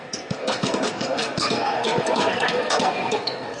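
Handball game sounds on an indoor court: a run of scattered light knocks and slaps from players' feet and the ball on the hall floor, with faint voices in the hall.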